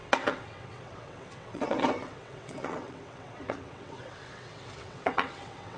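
Boiled jackfruit seeds dropping into a steel mixer-grinder jar and clattering against the metal in several separate knocks and short rattles, the longest rattle about two seconds in and a sharp double knock near the end.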